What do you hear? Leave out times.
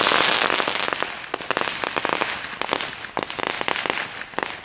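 A long string of firecrackers popping in rapid, dense succession.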